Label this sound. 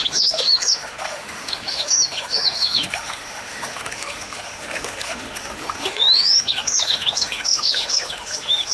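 songbird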